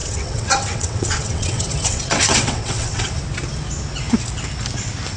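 Footsteps on a concrete driveway from a man walking with a dog at heel: a few scattered clicks and a louder scuff about two and a half seconds in.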